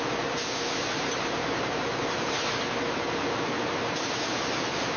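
Loud, steady hiss of factory machinery noise with a faint steady hum underneath, swelling into sharper hisses three times.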